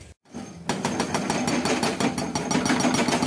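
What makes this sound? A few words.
hydraulic breaker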